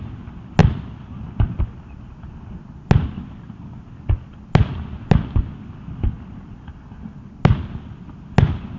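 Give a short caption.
Aerial fireworks shells bursting in a string of about sixteen sharp booms. They come at irregular intervals, often two or three in quick succession, and each one trails off.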